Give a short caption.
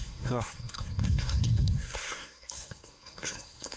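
Footsteps on a dirt path, an irregular series of soft low thuds with small clicks, mixed with the rubbing of a hand-held phone.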